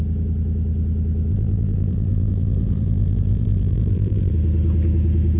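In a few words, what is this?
truck exhaust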